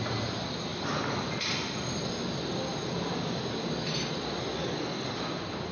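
Wuppertal Schwebebahn suspension-railway car rolling slowly along its overhead steel rail, a steady rumble of its running gear. A sharp metallic click comes about one and a half seconds in and a brief squeak about three and a half seconds in.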